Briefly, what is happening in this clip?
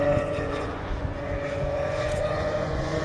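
Race car engines accelerating on a circuit, their pitch rising in two long pulls as cars come through the bend and down the straight, over a steady low hum.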